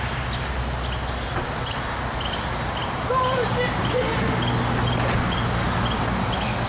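Outdoor ambience: a steady low hum, with a run of short, evenly spaced high chirps, about two to three a second, through the middle, and a few faint pitched calls.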